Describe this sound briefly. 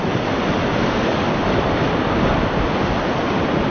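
Rushing whitewater churning around a kayak, with wind buffeting the camera microphone.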